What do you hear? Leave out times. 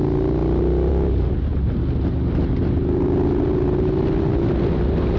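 Motorcycle engine heard from the bike's onboard camera, pulling through the gears.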